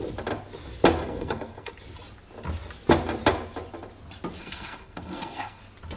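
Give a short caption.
Wooden stick stirring a thick sesame and pine-seed paste in an aluminium pot.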